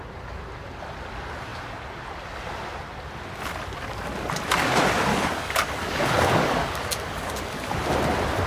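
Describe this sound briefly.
After a brief silence, steady outdoor wind and surf ambience.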